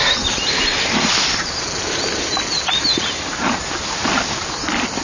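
Horse chewing grass close to the microphone: soft, irregular crunching and clicks.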